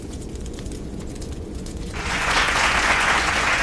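Low rumble of a rocket explosion dying away, then, about one and a half seconds in, applause from an audience starts up.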